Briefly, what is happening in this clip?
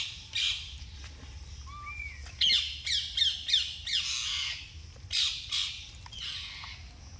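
High-pitched animal calls.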